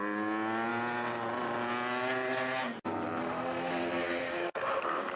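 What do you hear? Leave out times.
Classic racing motorcycle engines at high revs, accelerating past.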